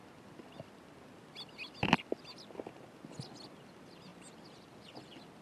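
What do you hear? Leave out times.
Eurasian tree sparrows giving short, scattered chirps at a garden feeder.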